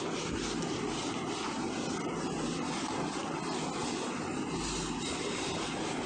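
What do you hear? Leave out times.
A cloth rubbing across a whiteboard in repeated wiping strokes as the board is erased, over steady background noise.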